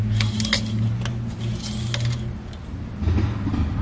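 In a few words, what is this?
oil dipstick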